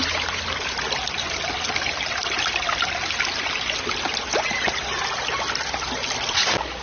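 River water trickling steadily, with small scattered clicks and one sharp knock about six and a half seconds in.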